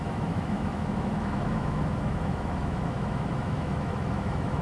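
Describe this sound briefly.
JR Shikoku N2000 series diesel railcar heard from inside the passenger cabin: the diesel engine idles with a heavy, steady hum.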